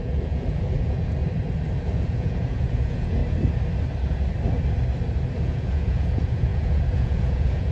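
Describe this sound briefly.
Covered hopper cars of a freight train rolling past: a steady, loud low rumble of steel wheels on rail that grows slightly louder.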